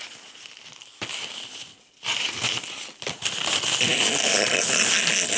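Crinkly rustling and wet chewing noises close to a clip-on microphone while a bite of vegan 'pork belly' is eaten, faint at first and growing louder from about two seconds in.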